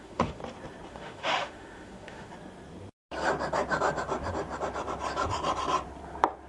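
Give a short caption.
Cured two-component polyester filler on a countertop being rubbed down by hand with an abrasive block, in fast, even back-and-forth scraping strokes.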